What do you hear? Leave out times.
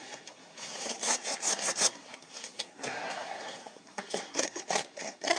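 Curved pruning handsaw sawing into a small apple branch, in several short runs of quick rasping strokes.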